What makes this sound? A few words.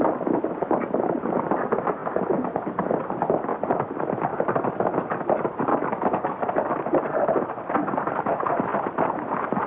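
laughter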